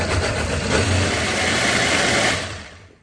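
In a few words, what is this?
blender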